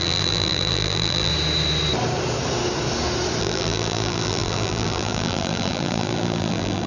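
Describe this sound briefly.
Monstermax 2's twin Duramax diesel engines running as the giant truck drives.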